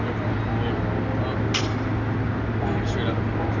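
Loaded barbell lifted off the ground in a deadlift, with one sharp metallic clink of the bar and plates about two seconds in. Under it runs a steady low hum and background noise.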